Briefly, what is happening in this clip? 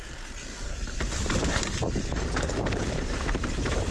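Mountain bike riding down a rough trail over wet roots and rocks: tyres rumbling, with dense clattering and rattling from the bike, and wind buffeting the microphone.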